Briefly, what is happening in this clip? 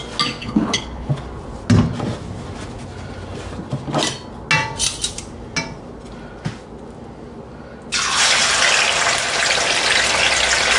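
A few scattered clinks and knocks of kitchen utensils.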